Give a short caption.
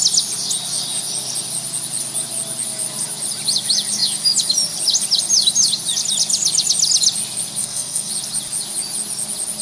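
Meadow ambience.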